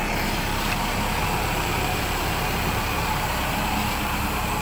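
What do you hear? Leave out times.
Isuzu 4JJ1 four-cylinder turbodiesel idling steadily during a forced diesel particulate filter regeneration, with a hiss from the exhaust.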